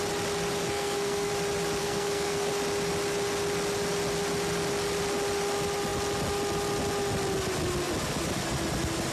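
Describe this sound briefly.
2010 Mercedes-Benz MBE 4000 12.8-litre inline-six diesel, 370 hp, revved up and held at a steady high speed.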